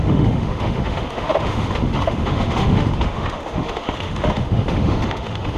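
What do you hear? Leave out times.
Mountain bike riding fast down a dry, rocky dirt trail: tyres on loose stones and the bike rattling over bumps, with wind rushing over the microphone.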